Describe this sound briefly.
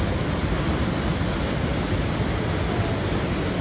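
Steady rushing roar of the Rhine Falls and the churning river water, with wind buffeting the microphone.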